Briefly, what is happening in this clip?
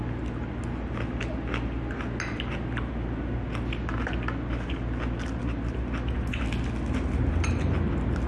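Metal chopsticks tapping and clicking against ceramic bowls during a meal, in many small irregular clicks, over a steady low background hum.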